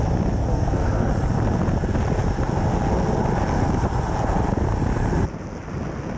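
Helicopter rotor and engine noise heard at an open cabin door over the sea, a loud steady roar with wind buffeting. It starts abruptly just after the start and cuts off sharply about five seconds in, leaving a quieter steady rush of wind and sea.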